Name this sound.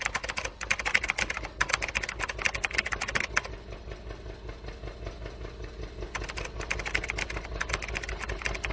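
typing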